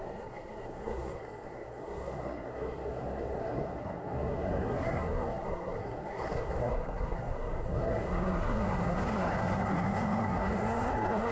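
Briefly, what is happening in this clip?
Racing kart engine heard onboard, its note falling and rising over and over as the kart lifts and accelerates through the corners.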